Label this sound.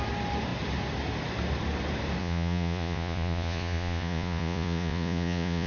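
engine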